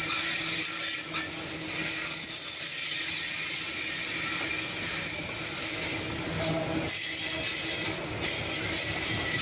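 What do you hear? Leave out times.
Loaded bauxite hopper wagons rolling past, steel wheels on rail, with thin, steady, high-pitched wheel squeal over the rumble.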